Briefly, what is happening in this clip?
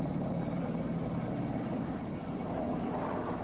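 Loud steady rumble of a passing vehicle.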